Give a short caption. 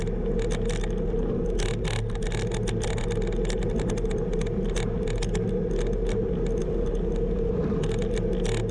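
Road bike ridden at about 38 km/h: steady wind rush over the bike-mounted camera's microphone with tyre and road rumble, and frequent small irregular rattles and clicks from the bike and mount over the asphalt.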